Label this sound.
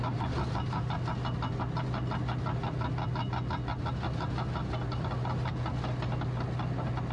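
bulldozer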